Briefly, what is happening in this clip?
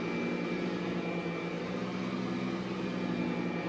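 Montgomery Ward-branded Eureka upright vacuum cleaner: a few clicks.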